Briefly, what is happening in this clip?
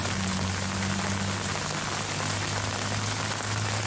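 Steady rain falling on the leaves of an apple tree, a dense, even patter.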